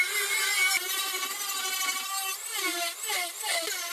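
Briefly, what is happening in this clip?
Handheld rotary tool with a burr bit cutting a spiral groove into apple burl wood.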